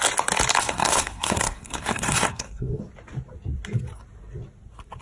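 Foil wrapper of a Pokémon trading-card booster pack crinkling and tearing as it is ripped open by hand. After about two and a half seconds it turns much quieter, with only faint light handling sounds.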